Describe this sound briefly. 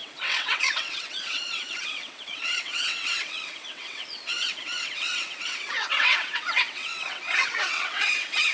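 Birds calling.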